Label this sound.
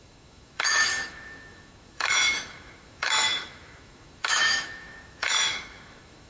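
gunshot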